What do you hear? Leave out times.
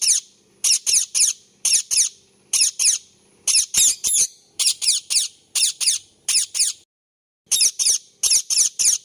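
Indian ringneck parakeet giving high-pitched squawking calls in quick runs of a few notes each, over and over.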